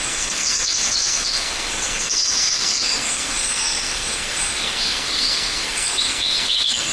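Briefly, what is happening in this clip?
Small birds chirping and trilling, many short calls and quick repeated notes, over faint outdoor background noise.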